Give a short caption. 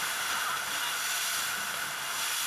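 Motorboat engine running steadily at speed, a low hum under a constant hiss of rushing water and spray.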